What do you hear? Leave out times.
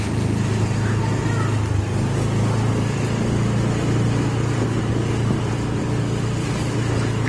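Engine of a vehicle carrying the camera, running steadily at low road speed, with road and wind noise.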